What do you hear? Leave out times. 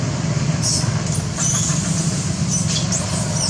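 Many short, high-pitched squeaky chirps, coming irregularly over a steady low background rumble.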